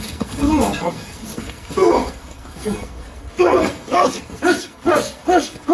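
A dog barking: a few scattered barks, then a quick run of about two barks a second from about halfway through.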